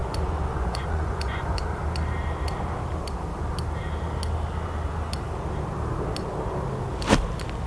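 Fishing reel ticking steadily, about three clicks a second, while a hooked fish is played in weed, over a low steady rumble. One louder knock about seven seconds in.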